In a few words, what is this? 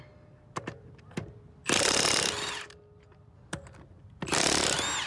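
impact wrench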